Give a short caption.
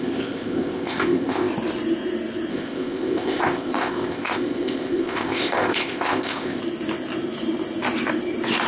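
Sheets of patterned scrapbook paper being leafed through and moved by hand: faint rustles and scattered soft taps of paper.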